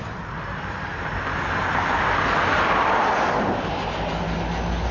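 Covered hopper cars of a freight train rolling slowly past, a steady noise of wheels on rail that swells about halfway through and then eases, over a low steady hum.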